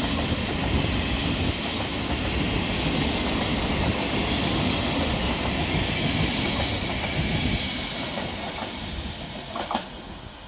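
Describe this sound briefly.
A regional passenger train pushed by an E464 electric locomotive at its rear passes slowly. Its wheels rumble and clack over the rail joints, and a whine falls slightly in pitch as the front draws level.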